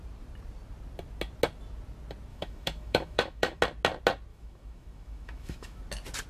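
Hammer driving small nails into a wooden screen frame: a few light taps, then a quick run of about seven sharp blows, then a few lighter taps near the end.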